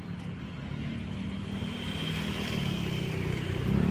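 Engine of a road vehicle coming along the road, growing steadily louder as it draws near.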